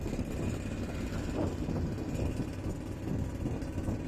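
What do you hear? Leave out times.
A small motorbike's engine running steadily while riding through traffic at low speed, with wind and road noise on the microphone.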